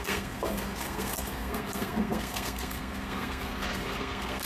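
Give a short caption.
Handling noises from unboxing a cordless stick vacuum: cardboard packaging and plastic wrapping rustling, with many short knocks and clicks as plastic vacuum parts are set down on a tabletop. A faint steady hum runs underneath.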